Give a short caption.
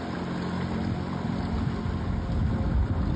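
Honda 9.9 hp four-stroke outboard motor running under way, pushing an inflatable dinghy off through the water, with gusts of wind rumbling on the microphone.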